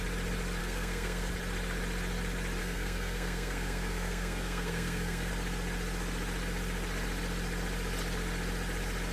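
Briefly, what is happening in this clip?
Kubota B2601 compact tractor's diesel engine running as it powers the backhoe.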